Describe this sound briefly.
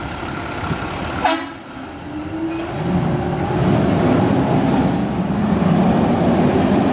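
Rear-loader garbage truck's engine running at raised revs with a steady drone while the hydraulic cart tipper works.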